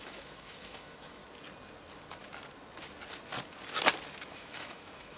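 Fresh banana leaves being sliced with a knife and handled: rustling and crackling of leaf with scattered sharp snaps, the loudest about four seconds in.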